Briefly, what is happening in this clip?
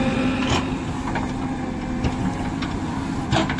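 JCB 3DX backhoe loader's diesel engine running steadily under load while the backhoe digs.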